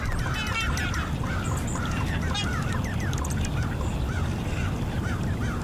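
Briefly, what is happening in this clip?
A flock of large waterbirds honking and calling, many short overlapping calls, over a low steady rumble.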